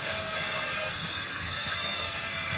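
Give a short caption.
Steady mechanical drone with faint high-pitched whines over a low hum, holding level with no distinct knocks or clicks.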